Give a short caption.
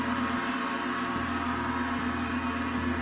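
A gong sounding in a sustained, dense wash of many ringing overtones.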